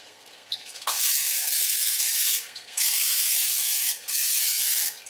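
Aerosol olive oil cooking spray hissing out of its can onto the plates of an electric contact grill, in three bursts: a long one about a second in, a second one about a second long, then a short one near the end.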